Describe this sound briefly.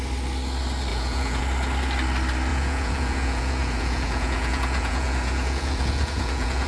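Doosan mini excavator's diesel engine running steadily under hydraulic load while the bucket digs wet soil.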